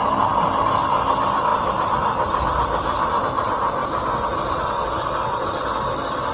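HO scale model freight cars rolling along the track: a steady rolling rumble that slowly gets quieter.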